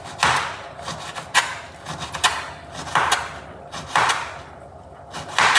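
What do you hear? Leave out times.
Knife cutting a lemon on a chopping board.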